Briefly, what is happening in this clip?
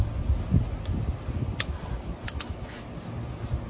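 Sharp plastic-and-rubber clicks and snaps as gloved hands work a new rubber O-ring onto a plastic oil-filter housing cap. A scatter of single clicks.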